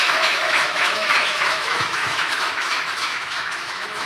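Audience applauding, the clapping slowly dying down.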